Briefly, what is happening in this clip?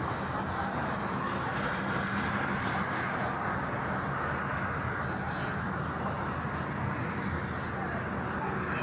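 Crickets chirping steadily in a fast, even pulse, under a rushing noise that swells and fades a few times.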